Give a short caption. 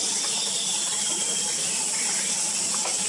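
Outdoor ambience.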